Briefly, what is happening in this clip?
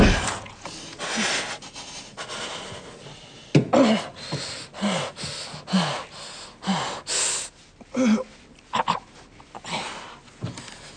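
A man's heavy breathing and gasps as he works in the dark, with many small clicks and knocks of wood and hardware being handled.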